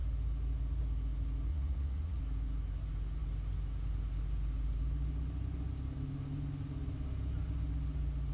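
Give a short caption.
Car engine running with a low, steady rumble.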